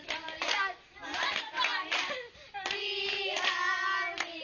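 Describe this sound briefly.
A group of children singing a chant together while clapping their hands in time, the claps coming as a regular run of sharp strokes under the singing.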